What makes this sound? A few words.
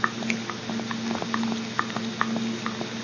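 clicks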